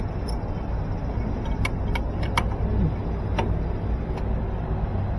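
A few sharp metallic clicks as a screwdriver and a small steel junction box are handled, over a steady low rumble.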